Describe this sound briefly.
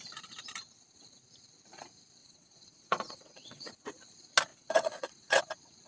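Light clinks and taps of a metal spoon against cooking pots and dishes, a dozen or so short, irregular strikes, over insects trilling steadily.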